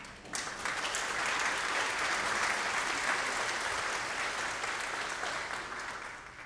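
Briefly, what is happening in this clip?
Congregation applauding.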